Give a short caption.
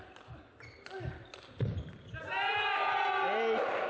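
Table tennis rally.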